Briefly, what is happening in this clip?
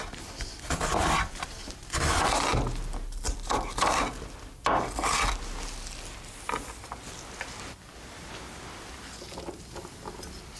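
Chef's knife cutting and chopping an onion on a wooden board.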